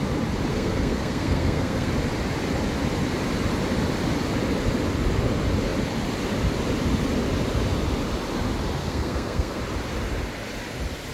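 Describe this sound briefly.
Sea surf washing onto a sandy beach, a steady rushing wash that swells and eases, with wind buffeting the microphone.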